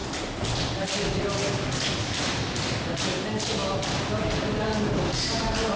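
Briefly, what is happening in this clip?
Boxing-gym sparring.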